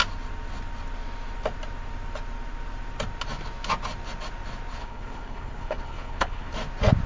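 Sparse, irregular light ticks from hand-tool work on a thin wooden guitar back, then two dull knocks near the end as a chisel is set down on the workbench.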